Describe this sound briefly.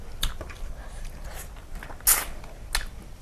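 Close-miked chewing and eating by hand: irregular wet mouth clicks and lip smacks, with fingers squishing rice and curry on a steel plate.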